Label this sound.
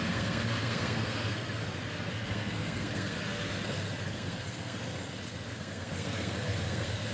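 passenger train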